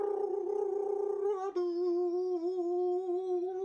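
A man humming long, high held notes in a falsetto voice: the first note rough and warbling for about a second and a half, then a smoother held note that stops just before the end.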